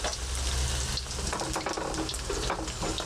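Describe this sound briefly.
Breaded chicken wings deep-frying in hot oil in a steel wok: a dense, steady sizzle full of small pops, with a low rumble underneath.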